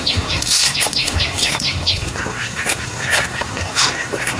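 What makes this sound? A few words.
vegetable cutting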